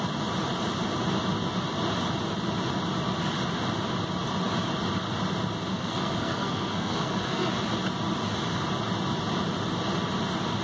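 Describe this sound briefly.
Airliner cabin noise: the steady drone of the jet engines and rushing air, heard inside the passenger cabin.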